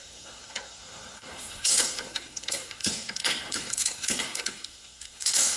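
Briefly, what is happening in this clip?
Metal clicks and knocks of a hydraulic hardline and its fittings being worked into place by hand, with tool-on-metal contact.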